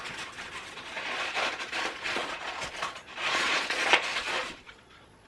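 Cardboard advent calendar door being picked and prised open by hand: card and paper crinkling and crackling with many small clicks, loudest about three and a half seconds in, stopping about four and a half seconds in.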